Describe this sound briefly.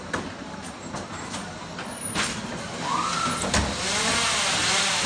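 Ghost train ride: sharp knocks and clatter as the car runs through the dark, with wavering wails.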